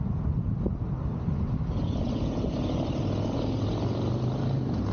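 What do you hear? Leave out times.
Wind rushing over a roof-mounted microphone on a moving car, with road and traffic noise.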